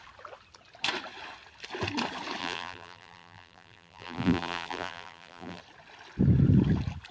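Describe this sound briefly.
River water splashing as a man wades and strikes at the surface with a stick.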